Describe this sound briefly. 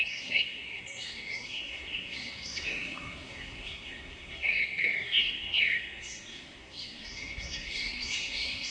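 Small birds chirping and singing outdoors: quick, high repeated notes coming in busy bursts.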